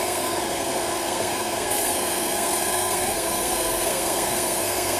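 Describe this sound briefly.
Air compressor running with a steady hum, feeding a gravity-feed paint spray gun that hisses as it sprays.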